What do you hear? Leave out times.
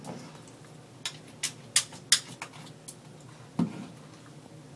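Cavalier King Charles spaniel puppy's claws clicking and tapping against a mirror and a tile floor as it paws at its reflection, in irregular clusters of sharp clicks with a few soft thumps.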